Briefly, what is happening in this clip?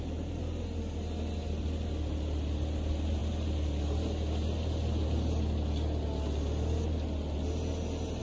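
Compact tractor engine idling.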